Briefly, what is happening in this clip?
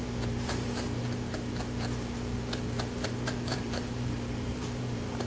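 Small irregular clicks and scrapes of a small knife blade working the skin of a mule deer cape, over a steady low electrical hum.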